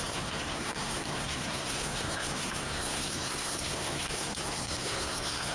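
Guinea pigs chewing leafy greens and shuffling in hay: a steady stream of small, irregular clicks and rustles.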